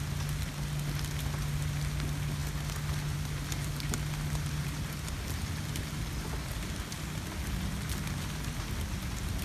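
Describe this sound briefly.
Spring rain falling on leaves and flowers: a steady patter with many distinct drop ticks.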